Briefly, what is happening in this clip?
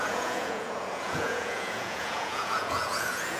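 Several radio-controlled model cars driving laps in a large sports hall: a steady running sound with short, high motor whines rising and falling as the throttle changes, and a few brief knocks.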